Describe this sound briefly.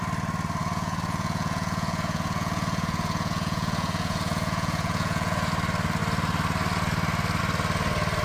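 Engine of a Belarus 09N walk-behind tractor running steadily under load as it pulls a plough through the soil. It grows gradually louder over the stretch.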